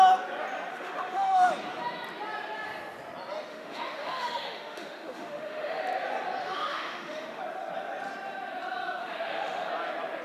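Dodgeballs bouncing and smacking on a gym floor now and then, under players' distant calls and shouts.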